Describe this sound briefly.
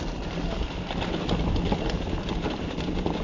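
Mountain bike rolling fast down a dirt trail: tyres running over dirt and rocks with constant rattling and small knocks from the bike.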